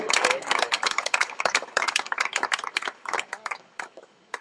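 Tennis spectators applauding, many hands clapping at once. The clapping thins to a few scattered claps and dies away about four seconds in.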